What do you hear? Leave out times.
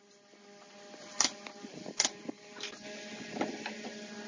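Pneumatic nail gun firing nails into pine boards.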